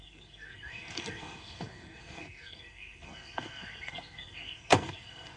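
Birds chirping with a few light knocks and scuffs. About four and a half seconds in comes one sharp, loud thud: a person landing on the ground after dropping from a window.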